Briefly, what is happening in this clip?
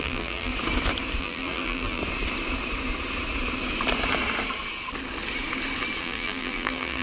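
Mountain bike rolling along a dirt singletrack trail, with wind rumbling on a mounted action camera's microphone and the occasional rattle or knock of the bike over bumps.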